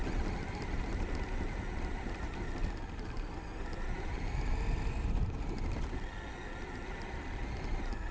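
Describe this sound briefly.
Traxxas X-Maxx electric RC monster truck running over a gravel track, heard from its onboard camera: gravel crunching and rumbling under the tyres.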